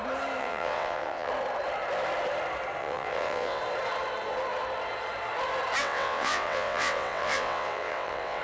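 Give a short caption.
Many dogs barking together in a large indoor hall, continuous and loud.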